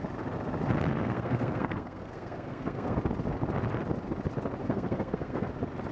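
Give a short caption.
Kawasaki KLR motorcycle riding along at speed, its engine running under heavy wind buffeting on the microphone, which comes in gusts throughout.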